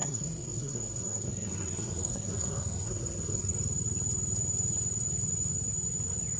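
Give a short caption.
Outdoor ambience: a steady high-pitched insect drone over a low, steady engine-like hum.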